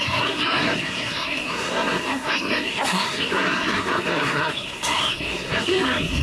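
Penguin colony: many birds honking and braying at once in an overlapping din, with one sharper, louder call about three seconds in.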